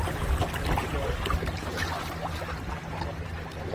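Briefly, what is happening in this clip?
Water rushing and splashing along a boat's hull in a strong current: a continuous busy, crackling wash with small splashes throughout.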